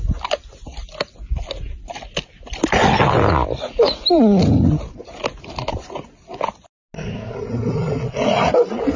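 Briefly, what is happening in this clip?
Tibetan mastiff and wolves feeding on raw meat: sharp chewing and tearing clicks.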